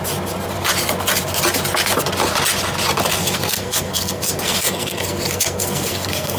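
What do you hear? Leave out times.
Scissors snipping through paper in a run of quick, irregular cuts.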